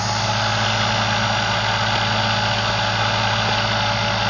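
Induction motor with combined "Slavyanka" windings running steadily at about 3,250 rpm on a test bench, giving a loud, even electrical hum with a high whir over it.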